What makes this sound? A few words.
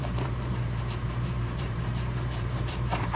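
laminating roller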